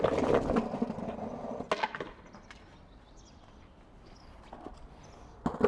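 Skateboard wheels rolling on pavement for about two seconds, then the wooden deck clacking as the board is stopped and kicked up, a little under two seconds in. A louder clack near the end comes as the board is set down on the concrete steps.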